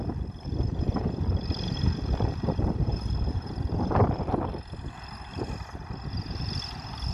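Diesel engines of heavy road-construction machines running, a low irregular rumble with wind buffeting the microphone. A thin steady high whine sits above it.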